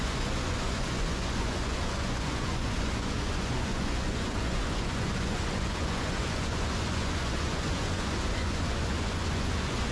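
Water pouring over a wide waterfall and churning close around the microphone: a loud, steady rush of white water.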